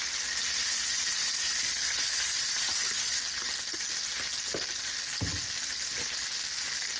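Chicken thighs sizzling steadily in butter and olive oil in a frying pan, with two soft knocks about four and a half and five and a half seconds in.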